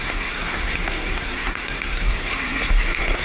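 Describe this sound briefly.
Fast river riffle rushing and splashing over rocks around a wading angler, a steady hiss of flowing water, with scattered low thumps and short clicks against the camera.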